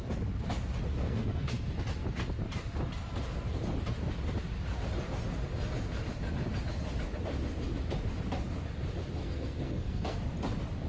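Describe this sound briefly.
Indian Railways express train running at speed, heard from beside an open coach window: a loud steady rumble of wheels and running gear, with frequent irregular clicks of wheels passing over the track.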